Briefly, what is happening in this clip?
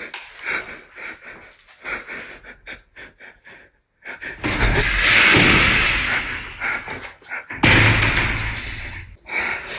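A man panting and breathing heavily in short, uneven breaths.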